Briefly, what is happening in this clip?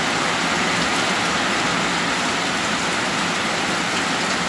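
Heavy rain pouring steadily, with scattered sharper ticks of single drops striking close by.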